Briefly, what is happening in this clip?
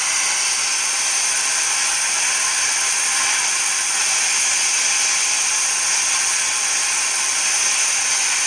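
Lotus LTP5500D air plasma cutter torch cutting through 3/4-inch steel plate: a loud, steady hiss of the plasma arc and air jet.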